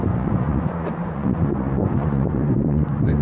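Strong wind buffeting the microphone: a loud, uneven low rumble that swamps most other sound.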